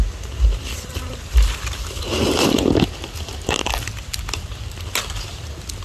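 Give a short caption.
Dry leaves rustling and crunching in short crackles and clicks.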